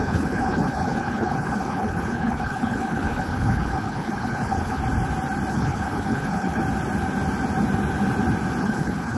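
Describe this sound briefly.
Miniature steam locomotive and its riding train running along the track.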